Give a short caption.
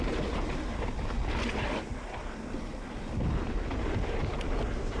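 Mountain bike descending a dirt singletrack: tyres rumbling over the dirt, the bike rattling and knocking over bumps, with wind buffeting the action camera's microphone.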